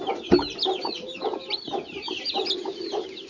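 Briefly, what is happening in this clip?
Young chicks peeping continuously.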